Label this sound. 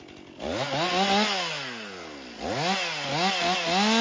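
chainsaw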